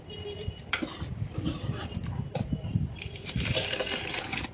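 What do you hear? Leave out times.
Steel ladle clinking and scraping against steel cooking pots: a handful of separate sharp taps.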